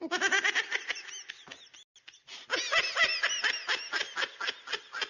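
Rapid, high-pitched giggling in two bursts, with a short break about one and a half seconds in.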